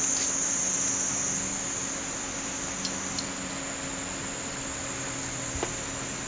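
Steady high-pitched insect drone, such as crickets or cicadas, with a few faint light clicks as collapsible metal-jointed chopsticks are screwed together.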